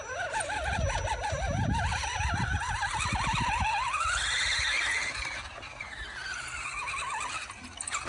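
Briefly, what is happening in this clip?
Radio-controlled Axial SCX10 crawler's electric motor and gears whining as it climbs rock, the pitch wavering up and down with the throttle.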